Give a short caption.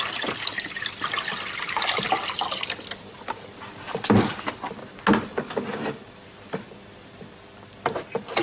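Water pouring into a conical tank, filling it.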